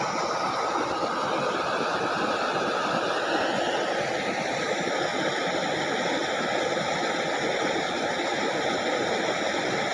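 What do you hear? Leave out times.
Steady rush of water pouring from an outflow into a shallow ditch.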